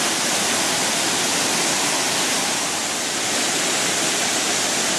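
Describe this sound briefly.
Waterfall in flood: a heavy, steady roar of rushing water pouring over rock.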